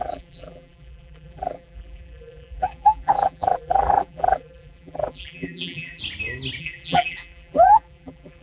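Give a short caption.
Baby raccoon calling.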